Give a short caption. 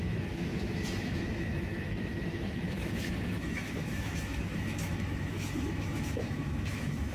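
Wire shopping cart rolling and rattling over a supermarket floor.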